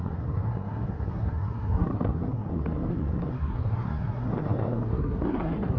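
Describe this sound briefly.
Steady wind noise buffeting the microphone of a camera on a moving fat bike, a dense low rumble with no let-up.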